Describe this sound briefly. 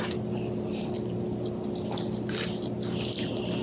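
Close-up chewing and wet mouth sounds of a person eating shrimp scampi pasta and bread, with many short sharp clicks and smacks scattered throughout. A steady low hum runs underneath.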